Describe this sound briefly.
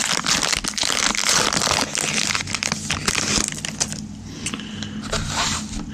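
A foil Prizm football card pack being torn open and crumpled.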